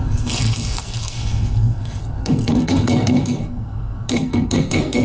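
Drained rice sliding out of a metal mesh strainer into a pot of water, then the strainer knocked repeatedly against the pot's rim to shake out the last grains: two runs of quick, ringing metallic clinks.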